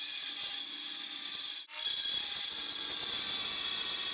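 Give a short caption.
Handheld power saw with a small cutting disc slicing through a thin perforated steel construction bracket.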